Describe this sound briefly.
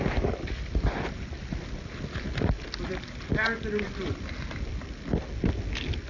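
Irregular sharp knocks and taps.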